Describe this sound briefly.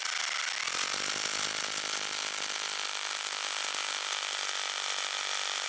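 Einhell TH-RH 800E rotary hammer drilling into stone.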